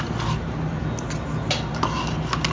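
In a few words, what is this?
clicks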